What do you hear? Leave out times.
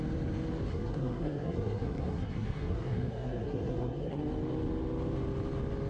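Kawasaki Ninja ZX-10R's inline-four engine accelerating through the gears.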